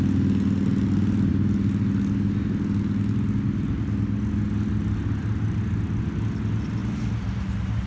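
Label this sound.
small motor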